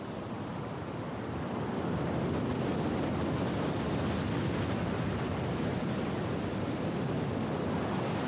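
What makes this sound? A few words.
ocean waves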